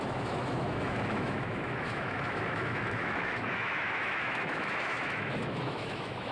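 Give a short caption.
Heavy rain and gusting wind of a summer thunderstorm: a loud, steady rush.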